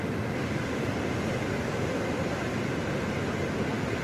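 Teesta river in flash flood: a steady, deep roar of fast, muddy floodwater.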